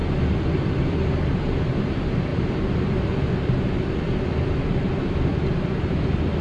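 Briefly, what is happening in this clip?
Boeing 777F airliner on final approach: a steady low rumble of engine noise and rushing air, unchanging throughout.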